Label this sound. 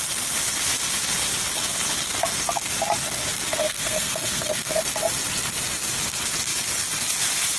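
frying food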